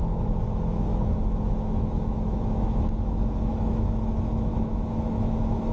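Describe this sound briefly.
Fiat Stilo Abarth's 2.4-litre five-cylinder engine pulling hard at track speed over a heavy low rumble.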